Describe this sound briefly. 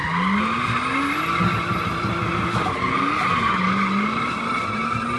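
A drift car sliding with its tyres squealing steadily, while the engine revs climb and fall again and again as the throttle is worked.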